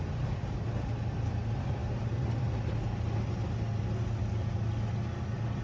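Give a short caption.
Kubota Sidekick utility vehicle's engine running steadily while plowing snow, heard from the driver's seat.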